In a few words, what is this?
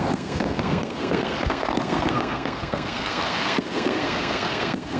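fireworks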